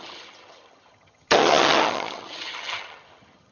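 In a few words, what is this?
rifle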